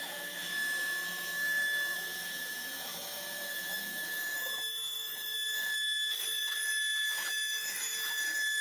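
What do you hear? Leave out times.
Three-spindle CNC wood lathe cutting three rotating wooden pool-cue blanks at once: the air-cooled cutting spindles give a steady high whine over the rasp of the knives in the wood, with scattered small ticks.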